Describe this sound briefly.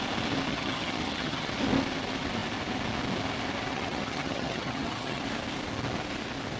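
Interior running noise of a Sydney R set double-deck electric suburban train in motion: a steady rumble of wheels and running gear.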